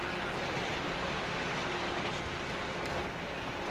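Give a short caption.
Running noise of a JNR 165 series electric multiple unit heard from inside the passenger car: a steady rumble of wheels on rail with occasional clicks over rail joints.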